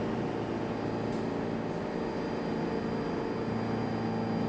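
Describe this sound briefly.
R46 subway car standing in the station, its onboard equipment humming steadily in several held tones, with a few brief clicks.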